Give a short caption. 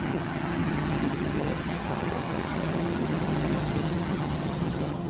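Class 810 Aurora bi-mode train standing at the platform, running with a steady low drone, mixed with wind on the microphone.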